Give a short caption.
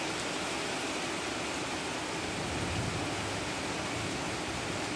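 Heavy rain pouring steadily.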